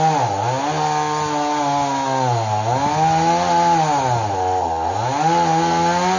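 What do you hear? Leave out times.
Chainsaw engine running at high revs through a cut in a birch trunk.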